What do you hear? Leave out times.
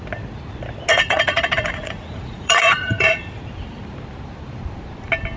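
Camp cookware clinking.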